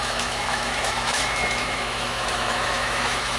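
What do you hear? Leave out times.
Handheld electric heat gun blowing steadily while it shrinks a plastic shrink-wrap sleeve onto a dog bowl, with many sharp crackles over the first two-thirds.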